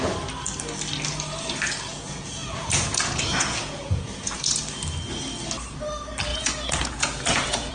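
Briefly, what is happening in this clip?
Pink borax-and-glue slime being kneaded and pressed by hand on a wooden table: wet squelching with sticky smacks.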